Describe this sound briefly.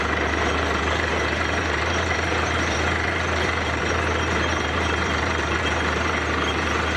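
Truck-mounted borewell drilling rig at work: a loud, steady din of its engine and drilling machinery with a rapid hammering, unchanging throughout.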